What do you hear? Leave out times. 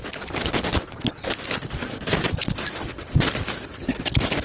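Rustling and irregular light clicks and knocks as a nylon tent is spread out and pitched by hand, with poles and pegs being handled.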